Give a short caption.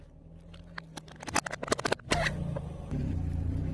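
Car engine running at low speed while its tyre rolls slowly over objects on asphalt.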